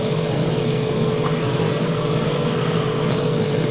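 Steady background hum and hiss with a faint constant tone, the recording's room and microphone noise between spoken lines.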